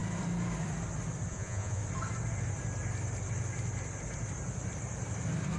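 Steady low background hum with a faint hiss, and a brief faint tone about one and a half seconds in.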